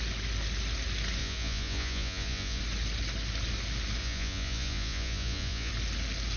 Sound effects > Objects / House appliances
FOODCook-CU Fried Chicken Legs, Batter, Sizzling, Bubbling, Looped Nicholas Judy TDC
Fried chicken legs being cooked. Looped.